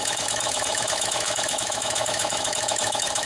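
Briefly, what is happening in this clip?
Wilson Bros. toy steam engine, a small vertical-boiler model, running steadily at speed with a rapid, unbroken patter of beats. It drives belt-driven tin workshop models that clatter along with it.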